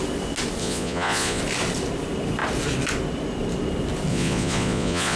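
Groceries being handled on a kitchen counter: a sharp tap about half a second in, then short rustles of packaging and a few light clicks, with a louder rustle near the end.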